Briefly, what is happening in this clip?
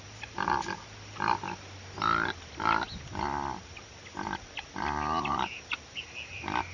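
Chickens and guinea fowl calling.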